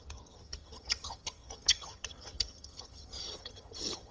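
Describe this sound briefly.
A man chewing a mouthful of fried chicken wing close to a clip-on microphone: irregular sharp crunching clicks and wet mouth smacks.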